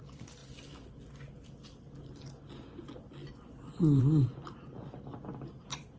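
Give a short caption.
Close-up chewing of food.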